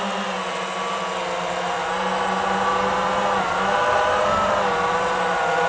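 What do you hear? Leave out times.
FPV quadcopter's brushless motors and propellers whining steadily, heard close from the onboard camera, the pitch wavering up and down as the throttle changes.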